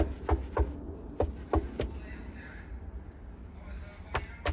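Knocking on a window pane: three quick sets of about three sharp raps each, the third set near the end.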